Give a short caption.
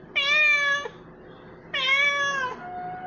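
A domestic cat meowing over and over.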